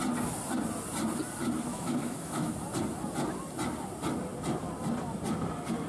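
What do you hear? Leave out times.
Steam locomotive hissing steam steadily.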